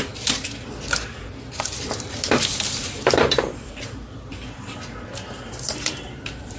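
Clear plastic bag crinkling and rustling as a laptop LCD panel is pulled out of it. The crackles come in short bursts, loudest a little under two and a half seconds in and again about half a second later, with two short ones near the end.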